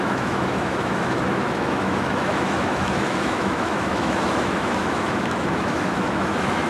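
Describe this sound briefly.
Dockside ambience: steady wind on the microphone and water noise.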